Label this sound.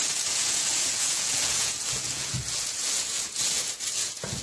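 plastic bag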